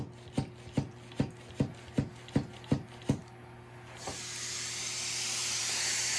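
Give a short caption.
Shark S1000WM steam mop running.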